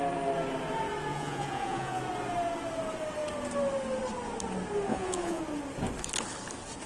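Nankai electric train's traction motors whining as the train brakes into a station, the whine falling steadily in pitch over about six seconds. A short burst of noise follows as it comes to a stop.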